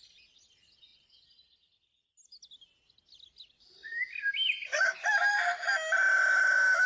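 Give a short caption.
Small birds chirping.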